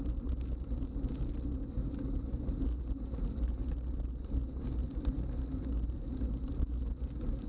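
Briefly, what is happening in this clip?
Mountain bike rolling over a gravel trail, with tyres crunching on stones and the bike rattling in frequent short clicks, under heavy wind buffeting on the action camera's microphone.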